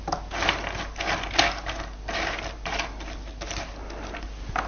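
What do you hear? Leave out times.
Two Bird Press cardboard jigsaw puzzle pieces being sifted and shuffled by hand in puzzle trays: a faint, continuous clicking and rustling of many small pieces sliding over one another.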